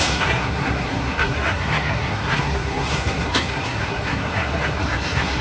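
Shredded-newspaper bedding in a whelping box rustles in short, scattered crackles as a mother dog in labour shifts among her newborn puppies. A steady low hum runs underneath.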